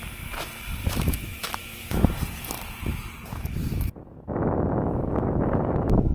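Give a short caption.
Handling noise from a handheld camera carried over dry gravel: irregular knocks and thumps, likely footsteps, over a hiss of wind on the microphone.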